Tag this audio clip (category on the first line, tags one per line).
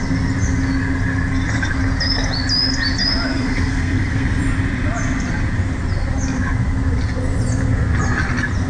Soundscapes > Nature
phenological-recording
nature
Dendrophone
raspberry-pi
weather-data
data-to-sound
sound-installation
natural-soundscape
modified-soundscape
alice-holt-forest
artistic-intervention